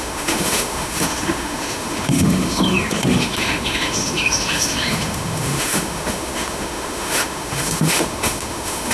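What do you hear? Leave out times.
A cat pawing and scratching at a wooden window frame, making irregular scrapes, rattles and knocks.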